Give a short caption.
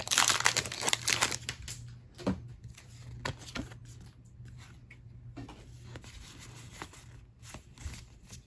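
A Pokémon card booster pack's foil wrapper is torn open and crinkled by hand.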